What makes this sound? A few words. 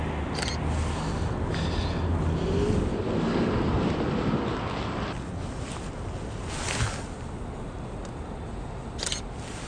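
street traffic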